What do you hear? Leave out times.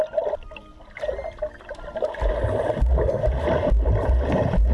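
Water running and splashing.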